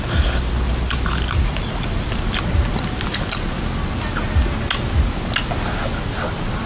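Close eating sounds: chewing, with scattered sharp clicks and lip smacks, as roasted catfish is picked apart by hand and eaten.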